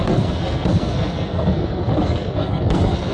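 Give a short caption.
Aerial fireworks display.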